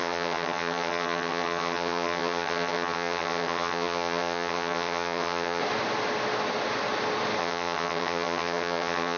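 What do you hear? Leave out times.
Laser cutting machine running while it engraves stone tile: a loud, steady fan-like whir with a constant mid-pitched hum.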